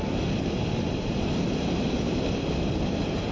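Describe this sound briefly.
Steady low rumble of a vehicle on the move, engine and road noise, with wind buffeting the microphone.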